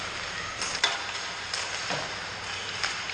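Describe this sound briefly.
Ice hockey warm-up sounds.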